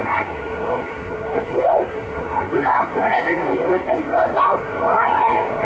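Several young voices shouting and calling out over one another during play, with no clear words; the calls come thicker and louder from about one and a half seconds in.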